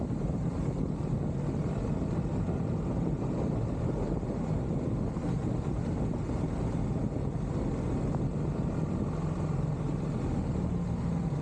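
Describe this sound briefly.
A motor vehicle running steadily, a constant low engine drone with no change in pace.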